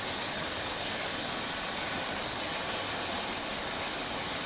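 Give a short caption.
Eurocopter EC135 P2 helicopter running on the ground before lift-off: its twin turboshaft engines and turning main rotor make a loud, steady turbine whine and hiss that does not change.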